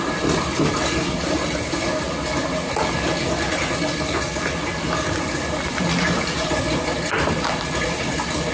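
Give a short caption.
Knife cutting through raw chicken wing joints onto a cutting board: a handful of sharp clicks and knocks.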